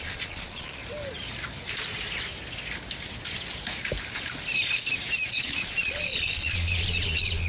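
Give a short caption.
Small birds chirping over and over in a high, steady chorus, with scattered sharp snaps and cracks throughout.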